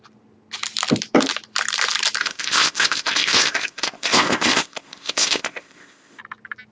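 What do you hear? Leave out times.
A trading-card pack being torn open and its cards handled: rapid crinkling and tearing of the wrapper with quick clicks and rustles, in two long runs with a short pause between.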